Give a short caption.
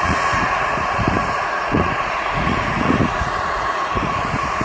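Pilatus PC-24 business jet on final approach.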